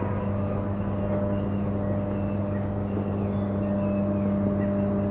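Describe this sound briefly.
Belt conveyor of a coal stacker-reclaimer running with a steady mechanical hum from its drive and turning idler rollers.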